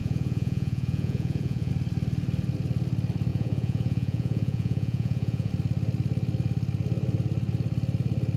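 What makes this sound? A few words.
motorcycle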